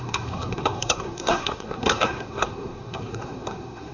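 Irregular light clicks and clacks of a 1983 Honda Motocompo's handlebars and plastic parts being folded down into its body, with the sharpest knocks about a second and a half and two seconds in.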